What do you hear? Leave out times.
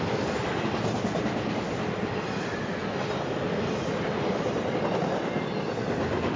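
A CSX double-stack intermodal freight train's well cars rolling past close by at speed: a loud, steady rumble and rattle of steel wheels on the rail.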